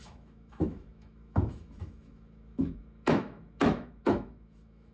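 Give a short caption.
Hammer blows knocking wooden ceiling boards overhead into place: sharp wooden knocks, often in quick twos and threes with pauses between.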